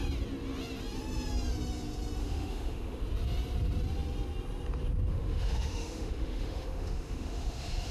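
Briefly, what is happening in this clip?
SPC Maker 90X micro FPV quadcopter buzzing in flight, the pitch of its motors and propellers rising and falling with the throttle. Low rumbles come and go a few times.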